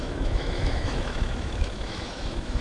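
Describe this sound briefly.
Electric bike riding along, its motor whining faintly, the pitch rising and falling with speed. Under it run a steady rumble of tyres on rough tarmac and wind buffeting the microphone.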